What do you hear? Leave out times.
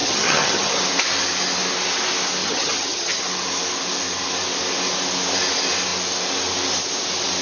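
Denim-finishing factory machinery: a steady loud hiss with a low machine hum under it, and a few faint clicks.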